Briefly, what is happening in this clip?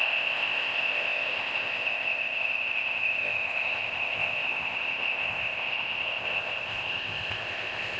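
Electric hydraulic pump of a radio-controlled scale model machine running at constant speed, giving a steady high-pitched whine over a low hum.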